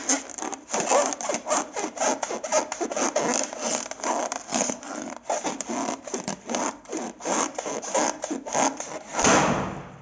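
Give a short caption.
Sticky slime being mixed and scraped, a dense crackly stream of small clicks.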